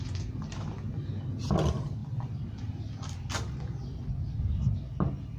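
A few short clicks and knocks, spaced a second or so apart, over a faint low background hum.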